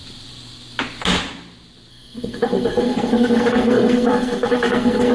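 A GE refrigerator's freezer door thumps shut about a second in; about a second later a rapid fluttering knock over a low hum starts, like drumming on a bongo, and runs for about three seconds before stopping. The installer likens it to suction pulling on the condensate drain line as the sealed cabinet draws air through it.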